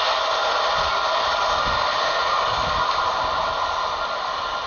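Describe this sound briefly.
Electric-hauled passenger train passing on an electrified main line.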